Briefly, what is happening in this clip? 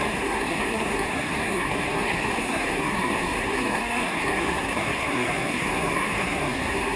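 Whitewater rapid rushing steadily, heard from a kayak sitting in the current.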